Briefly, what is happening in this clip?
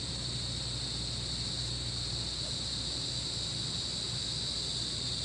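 Steady outdoor insect chorus, a continuous high buzz, over a low steady hum.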